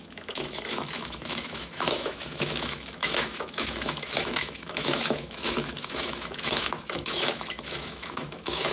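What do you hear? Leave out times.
Metal tongs clinking and scraping against a stainless steel mixing bowl as fried chicken wings are tossed in buffalo sauce.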